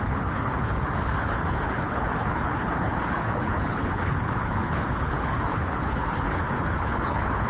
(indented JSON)
{
  "title": "Contención Island Day 17 inner southeast - Walking to the sounds of Contención Island Day 17 Thursday January 21st",
  "date": "2021-01-21 10:04:00",
  "description": "The Poplars High Street Little Moor allotments\nIn the lee of a large bush\nand in the company of house sparrows\nTwo sets of feeders\ndunnocks blackbirds and blue tits\nMelting snow\nwater dripping wherever I look",
  "latitude": "55.00",
  "longitude": "-1.61",
  "altitude": "64",
  "timezone": "Europe/London"
}